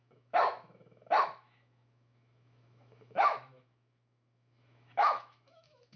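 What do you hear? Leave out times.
Small Chihuahua-type dog barking.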